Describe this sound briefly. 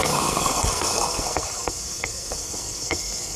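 The small propeller engine of a Dumas radio-controlled airboat winds down.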